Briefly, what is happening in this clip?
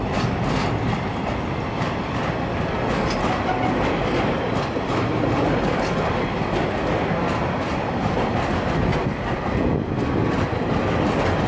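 Empty log wagons of a TasRail freight train rolling past, a steady rumble of steel wheels on rail with clicking from the wheels.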